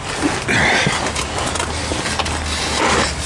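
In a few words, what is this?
body movement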